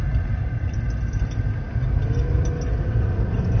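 Inside the cabin of a Jeep Wrangler Rubicon under way: the 3.6-litre V6 and road noise make a steady low rumble, with a faint engine note coming up in the second half and light high ticks of cabin rattles.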